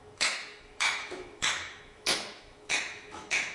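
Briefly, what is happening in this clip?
Tap shoes striking a wooden floor.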